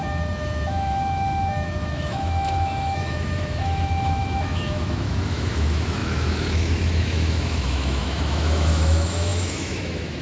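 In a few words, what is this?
level crossing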